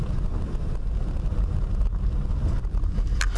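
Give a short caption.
Dashcam audio of a moving car: a steady low rumble of engine and road noise heard from inside the cabin.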